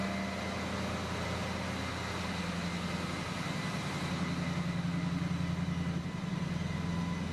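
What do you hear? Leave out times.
Adelaide Metro 3000-class hybrid-diesel railcar set running in along a station platform.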